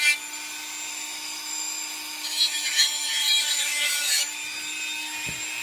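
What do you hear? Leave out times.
Dremel rotary tool running at high speed with its whine wavering as the spinning bit sands and contours the edge of a Kydex sheath, with gritty sanding noise that swells each time it bites into the plastic.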